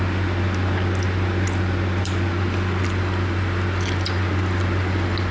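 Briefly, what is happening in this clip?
Steady low electrical or fan-like hum, with faint soft squishes and small scattered ticks as fingers tear apart tender grilled chicken.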